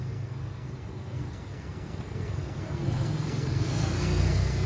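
A motor engine running somewhere nearby with a low, steady hum, getting louder from about three seconds in, with a hiss joining it near the end.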